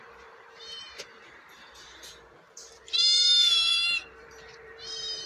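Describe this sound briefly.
Kittens meowing repeatedly.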